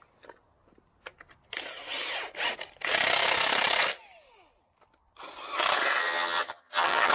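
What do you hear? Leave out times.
Cordless Milwaukee impact wrench tightening two bolts in turn. Each bolt gets a short run-down.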